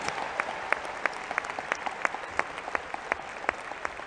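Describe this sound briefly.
Audience applauding, slowly thinning out, with individual sharp claps standing out from the general clapping.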